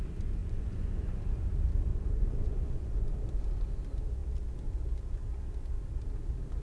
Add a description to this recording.
I have been exploring the soundscape of my commute and listening specifically in my car along my most regularly driven route - the A4074. This is the sound inside the car in the middle of a windy and rainy storm, with the wind buffeting the vehicle and the passing wash of the traffic. It's a bit low as I had the mics down quite low to cope with the hardcore rumble of the road.